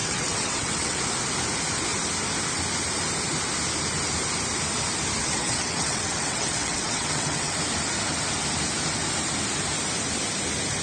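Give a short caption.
Waterfall in full flow, heavy white water falling onto rock, heard close as a loud, steady rush.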